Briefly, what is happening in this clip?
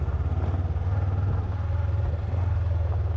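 Honda CB500X motorcycle's parallel-twin engine running steadily with an even, fast pulsing beat as the bike is ridden slowly along a dirt track.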